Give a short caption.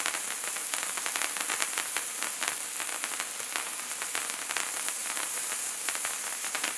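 Hand-held firework fountain (Wizards Wands) burning: a steady rain-like hiss of spraying sparks thick with fine crackles.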